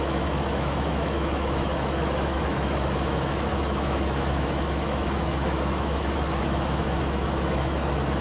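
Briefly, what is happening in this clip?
Kubota MX5200 tractor's four-cylinder diesel engine running steadily under load, with the PTO-driven New Holland haybine mower-conditioner running behind it, cutting hay.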